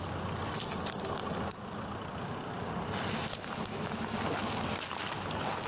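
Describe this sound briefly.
Lit fuse of a Weco Super Ufo ground firework hissing and sputtering on the asphalt, with footsteps scuffing on the pavement as it is left to burn down. A steady rumble lies under it.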